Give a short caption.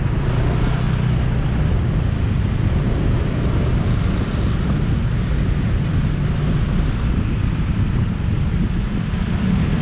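Yamaha NMAX 155 scooter's single-cylinder engine running under way, with wind noise on the microphone.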